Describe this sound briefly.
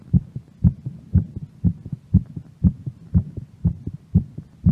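A woman's heartbeat recovering after a workout: a steady, regular lub-dub pulse of low thuds.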